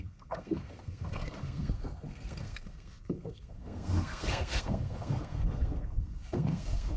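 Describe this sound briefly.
A steady rumbling rush of wind and sea on the microphone, with clicks and knocks of hands handling things in the boat.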